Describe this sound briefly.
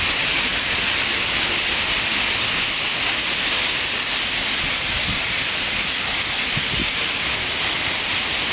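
A huge flock of common starlings calling all at once as they gather at their roost trees, blending into a steady, dense high-pitched hiss in which no single call stands out.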